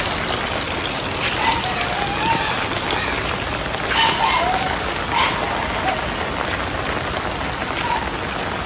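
Steady rain falling, pattering on an umbrella and the wet ground, with a few faint short calls in the background.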